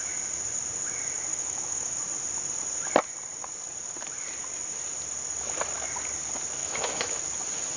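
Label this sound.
coyote howler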